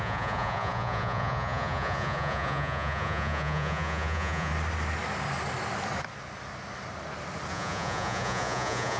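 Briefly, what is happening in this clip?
Diesel semi trucks on wet, slushy pavement.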